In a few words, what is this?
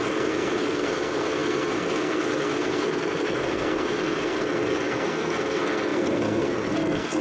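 outboard motor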